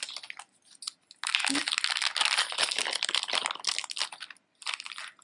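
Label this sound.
plastic bag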